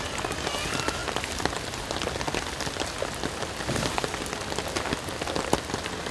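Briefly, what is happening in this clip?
Steady rain falling on a wooden deck, with frequent sharp drip ticks.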